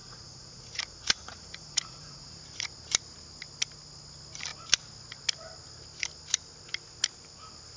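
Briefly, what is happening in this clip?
Heritage Rough Rider .22 LR single-action revolver being unloaded at half cock: a string of sharp, irregular metallic clicks as the cylinder is turned and the spent cases are pushed out with the ejector rod. Insects chirr steadily behind.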